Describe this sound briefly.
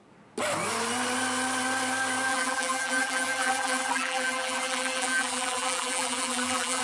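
Electric kitchen blender running, blending mint leaves, green chili and ginger with water.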